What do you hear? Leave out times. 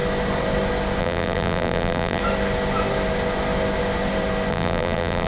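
Steady electrical hum of a high-frequency PVC welding machine with several fixed tones, broken by a few sharp clacks of parts being handled at the press.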